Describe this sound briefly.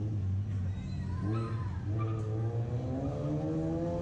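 Race car driven hard through a cone slalom, its engine revving up and down.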